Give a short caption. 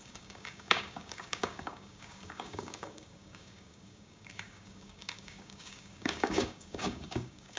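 Reformed gym chalk being crushed and crumbled between bare hands, giving irregular crisp crunches and crackles that come in clusters with quieter pauses between them.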